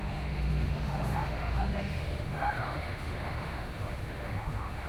新崛江商圈, Kaoshiung City - Walking in the district
Walking in the district, Many young people shopping district
Xinxing District, Kaohsiung City, Taiwan, 15 May 2014, ~20:00